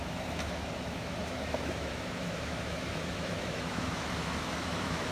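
Steady rush of water pouring from the dam, with a low steady hum underneath.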